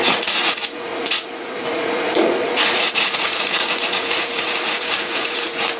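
Stick (MMA) welding electrode on thin painted sheet steel, striking badly: a few scattered crackles and pops, then about three seconds in the arc catches and crackles steadily for about three seconds before breaking off. The poor striking comes from paint on the metal. A steady hum runs underneath.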